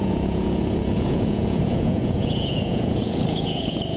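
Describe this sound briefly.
Go-kart engine running hard through a lap, heard onboard, its note rising and falling with the throttle.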